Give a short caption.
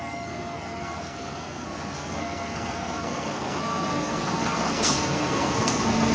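Diesel-hauled passenger train passing close along a station platform.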